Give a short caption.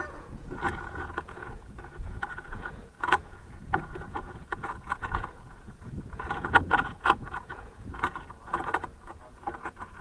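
Harnessed dog on a bikejoring towline whining and panting, excited, while held waiting.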